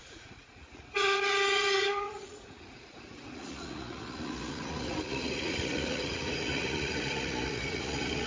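Berlin S-Bahn electric train sounding its horn in one blast of about a second, then approaching and running past with a rising, then steady, rumble of wheels on rails and a thin whine.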